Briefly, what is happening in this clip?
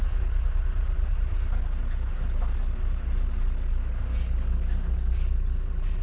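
Volvo B9R bus's diesel engine running at low speed, a steady low rumble heard inside the driver's cab.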